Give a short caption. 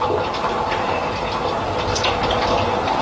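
A man sipping and swallowing porter from a glass mug in a quiet room with a faint steady hum, with a few soft scattered clicks.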